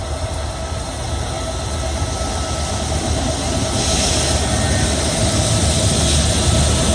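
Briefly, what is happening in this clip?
LNER Peppercorn A1 Pacific steam locomotive 60163 Tornado drawing into the station and passing close by with its train. A low rumble grows steadily louder.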